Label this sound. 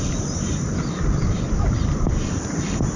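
clicks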